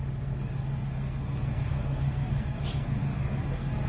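Steady low mechanical hum of commercial ramen-kitchen equipment, with a brief hiss about three seconds in.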